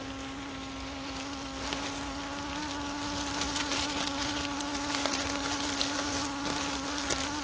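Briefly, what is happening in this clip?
WPL C-14 RC truck's electric motor and drivetrain whining, the pitch stepping up and down with the throttle.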